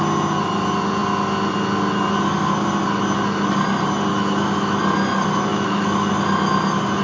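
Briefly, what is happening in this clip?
Ankarsrum 6230 stand mixer running steadily, kneading a bread dough.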